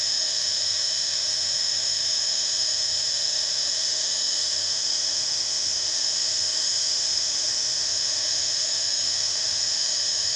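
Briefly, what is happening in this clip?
Car engine running steadily during an engine flush, with a loud, steady high hiss over its hum.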